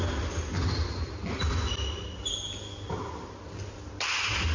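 Basketball bouncing on a gym floor, several thumps under a second apart, with short high sneaker squeaks. The hall echoes, and a loud rushing noise comes about four seconds in.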